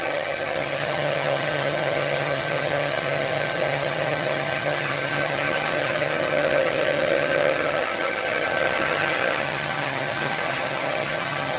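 Cooling fans of a running Huawei 1288H v5 1U rack server, a steady whir with several steady whining tones over it.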